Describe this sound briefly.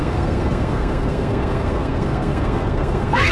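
150-horsepower two-stroke Mercury outboard running steadily near the boat's top speed of about 35 mph, under heavy wind noise on the microphone.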